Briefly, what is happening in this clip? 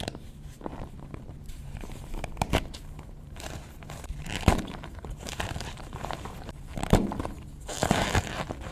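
A cornstarch-coated block of gym chalk being squeezed and crumbled by hand in a bowl of cornstarch: squeaky, crunchy crackling from the packed powder and the breaking chalk.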